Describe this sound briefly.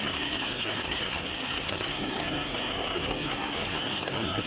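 PCMC napkin converting machine running steadily: its electric drive motor, belts and rollers give a loud, unbroken mechanical din with a strong high hiss.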